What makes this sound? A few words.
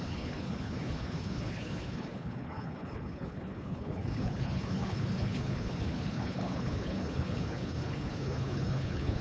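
traffic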